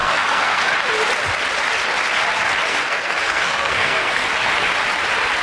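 Studio audience applauding steadily after a joke, easing off slightly near the end.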